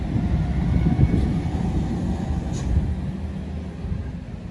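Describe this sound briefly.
Isuzu truck's diesel engine rumbling as the truck comes down the bend loaded with sugarcane.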